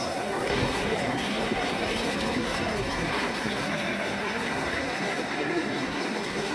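New Zealand Railways DC class diesel-electric locomotive running close beneath, with its diesel engine and rail noise making a loud, steady din; a deep engine drone strengthens about half a second in.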